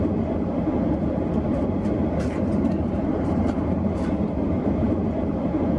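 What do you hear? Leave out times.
Steady loud rushing cabin noise inside an Airbus A330 airliner, with a few brief clicks and rustles on top of it.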